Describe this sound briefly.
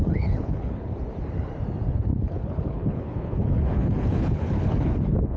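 Sea water lapping and splashing right against a camera held at the surface by a swimmer, with wind buffeting the microphone.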